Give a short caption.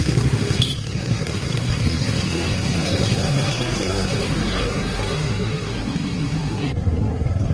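Motorcycle engine running with heavy wind noise on the microphone while riding along a road.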